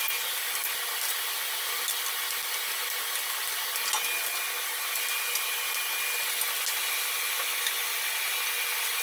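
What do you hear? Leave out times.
Oil sizzling steadily in a frying pan as small pieces of food fry, with scattered sharp clicks and taps of a wooden spatula and chopsticks against the pan.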